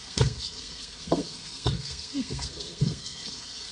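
Potato pieces dropped one at a time into a slow cooker's pot, making about five short thuds spread over a few seconds.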